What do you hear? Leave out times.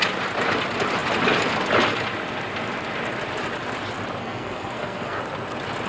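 Road noise from inside a vehicle driving on a rough dirt road: a steady rush of tyres on gravel and dirt, broken by a few brief knocks and rattles.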